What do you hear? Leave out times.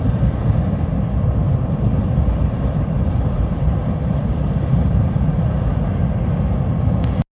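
Steady low rumble of distant ship and port machinery.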